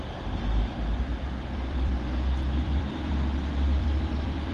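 TransPennine Express train pulling out of the station under power, a low rumble that builds about a second in and holds steady, over the hum of a large station.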